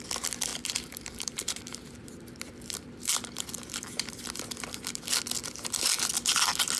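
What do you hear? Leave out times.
Foil wrapper of a Donruss football card pack being torn open and crinkled by hand.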